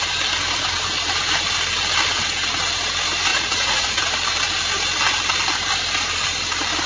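A crane truck's engine runs steadily under an even hiss.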